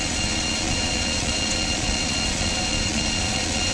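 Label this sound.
hum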